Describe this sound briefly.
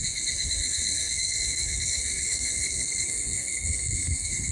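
A dense chorus of cicadas singing steadily, with low rumbling on the microphone underneath.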